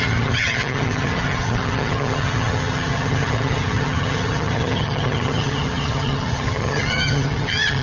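Red junglefowl hen calling: a few short, sharp cackling notes about two a second, a lull of soft low clucks, then the sharp notes starting again near the end.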